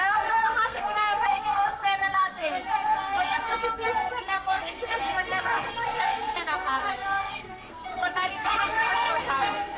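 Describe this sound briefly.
Speech: a woman talking into a handheld microphone, with chatter from the people seated around her.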